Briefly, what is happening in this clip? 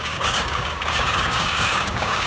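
Excavator engine running under load as its bucket tears down an old building, with repeated sharp cracks and crashes of breaking structure and falling debris over the steady engine rumble.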